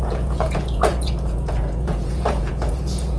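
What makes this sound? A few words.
pouring water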